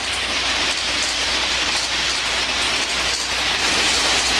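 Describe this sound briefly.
Diesel locomotive's multi-chime air horn sounding the long, long, short, long grade-crossing signal.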